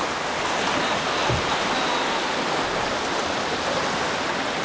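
Whitewater rushing and churning around a canoe surfing a standing river wave, a steady noise of breaking foam. A brief low thump comes about a second in.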